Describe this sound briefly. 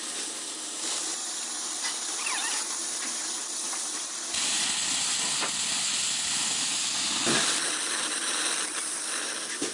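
Oxy-fuel cutting torch on a portable gas-cutting machine hissing steadily as it burns through thick steel plate.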